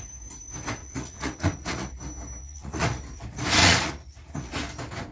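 Cordless drill with a hole saw cutting into a metal bus ceiling in short, uneven runs of grinding and scraping. A thin high whine stops about two and a half seconds in, and a loud burst comes about three and a half seconds in.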